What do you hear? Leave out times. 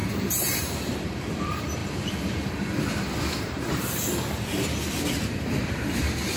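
Freight train cars rolling past at close range: covered hoppers, tank cars and autoracks, with an even rolling rumble and occasional sharp clicks and squeals from the wheels on the rail.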